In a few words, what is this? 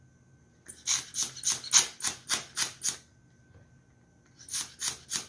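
powder sprayer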